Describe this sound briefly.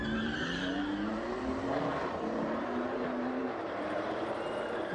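Dodge Challenger SRT Hellcat's supercharged V8 revving hard through a burnout, rear tyres squealing.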